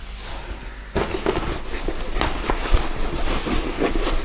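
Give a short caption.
Large diamond painting canvas with its plastic cover film rustling and crackling irregularly as it is unrolled and smoothed flat by hand.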